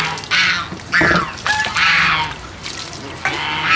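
Domestic fowl calling nearby: a run of short calls, about five in four seconds.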